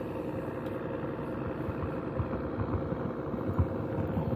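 An engine idling steadily with an even hum, and a faint knock about three and a half seconds in.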